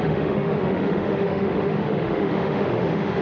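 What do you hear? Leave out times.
Double-headed JR Freight electric locomotives running light across a railway bridge.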